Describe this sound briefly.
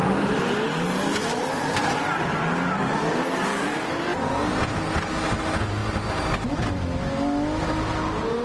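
Drift cars' engines revving again and again in quick rising sweeps, with tyres squealing.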